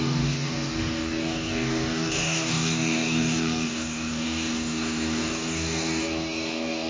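Tattoo machine buzzing steadily as it works ink into the skin: an even electric hum with a high hiss over it, the lowest part of the buzz dropping away about four seconds in.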